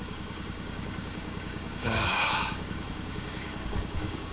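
Can-Am Defender HD10 side-by-side's V-twin engine running at steady low revs while driving through a bog. There is a brief rushing noise about two seconds in and a few low thumps near the end.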